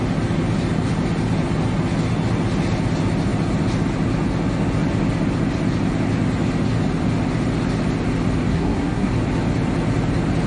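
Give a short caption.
Dinglong 924 flexo folder gluer casemaker running in production: a loud, steady mechanical rumble with a constant clatter that never lets up.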